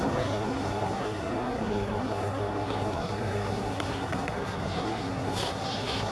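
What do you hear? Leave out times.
A large cliff swallow colony calling continuously: a dense chatter of many short overlapping calls.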